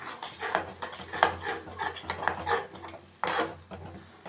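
Flat spatula scraping and stirring a thick spice paste in a non-stick kadai, an irregular run of short rasping scrapes against the pan as the masala is roasted.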